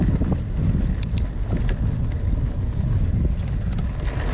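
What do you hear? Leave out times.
Wind rumbling on the microphone and the tyres of a loaded mountain bike rolling over gravel and dirt, with scattered sharp clicks and rattles from stones and the bike.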